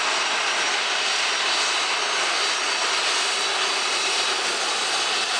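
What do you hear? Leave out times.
Boeing 737-400's CFM56 turbofan engines running at low taxi thrust as the airliner rolls along the taxiway: a steady, even jet noise that holds at one level throughout.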